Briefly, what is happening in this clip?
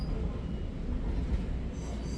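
Pittsburgh Red Line light rail car running along the track, heard from inside the car as a steady low rumble.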